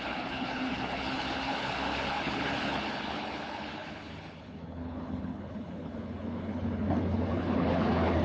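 Diesel truck engines running as trucks pull uphill past close by; the sound dips about halfway through, then a lower engine drone builds to its loudest near the end.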